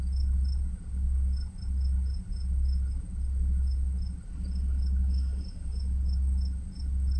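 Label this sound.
cricket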